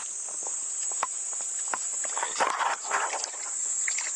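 Insects shrilling in one steady, unbroken high tone, with scattered splashes, clicks and knocks from live ayu in a wet mesh landing net being handled.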